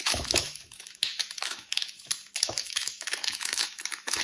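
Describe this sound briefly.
Clear plastic film wrapper on a multipack of soap bars crinkling and tearing as it is peeled off by hand, in dense crackly bursts with short pauses.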